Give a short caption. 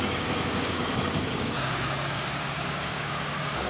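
Diesel engines of heavy tracked military engineering vehicles running.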